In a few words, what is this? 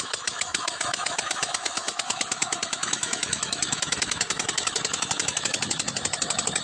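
tractor engine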